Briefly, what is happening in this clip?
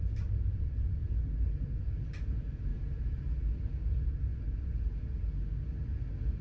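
Steady low rumble of a passenger train heard from the driver's cab, with scattered sharp clicks.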